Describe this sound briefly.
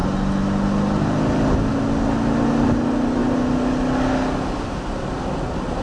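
TVR Griffith 500's 5.0-litre Rover V8 heard from the cabin on the move, over tyre and road noise.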